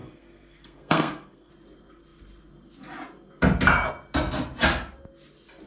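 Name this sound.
water tap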